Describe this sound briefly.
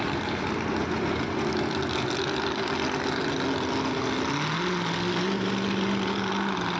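Monster truck engine running loud, revving up and down repeatedly.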